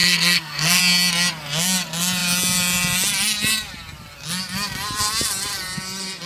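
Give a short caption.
1/5-scale Redcat XSC RC truck's small two-stroke gas engine, revving up and down again and again as the truck is driven around a dirt track, dropping back toward idle between bursts.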